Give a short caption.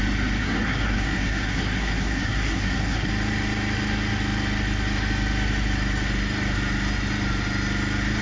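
ATV engine running at a steady speed while the quad rides along a rocky dirt trail, with tyre and trail noise underneath.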